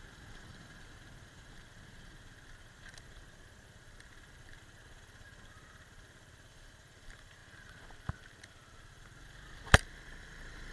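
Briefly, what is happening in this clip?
Motorbike engine running at low speed as it pulls away and rides slowly, its pitch stepping up and down, with wind and road noise, heard from a handlebar-mounted camera.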